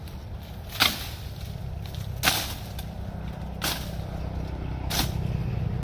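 Blade strokes chopping into bamboo stems and brush, four sharp swishing chops at an even pace about a second and a half apart, over a steady low rumble.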